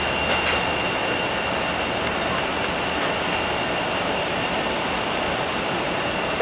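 Steady jet whine and rush from an airliner standing at the gate, with a steady high tone over it. A short burst of hiss comes near the end.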